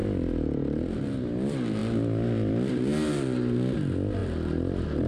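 Snowbike engine (a dirt-bike engine on a snow track kit) revving up and down as the throttle is blipped and rolled on, its pitch rising and falling about once a second.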